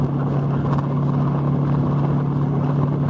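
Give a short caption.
Motorcycle engine running steadily at cruising speed, heard from the moving bike with wind rushing over the microphone.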